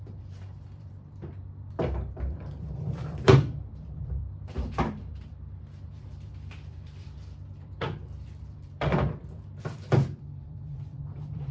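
Wooden furniture being handled: a string of about seven knocks and clunks, like cabinet doors or drawers shutting and panels being set down, the loudest near three and a half seconds in, over a low steady hum.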